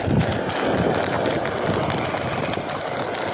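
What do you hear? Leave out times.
Metal ladle stirring popcorn through hot salt in an iron kadhai: a continuous scraping, rustling noise with light clicks, and irregular low rumbles under it.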